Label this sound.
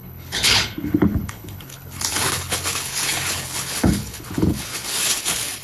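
plastic sheet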